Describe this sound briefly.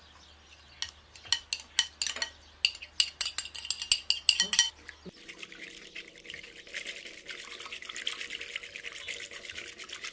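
Small handheld battery whisk of the milk-frother type whirring in warm jelly liquid in a glass bowl, whipping it into froth.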